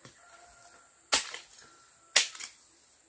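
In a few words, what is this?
chopping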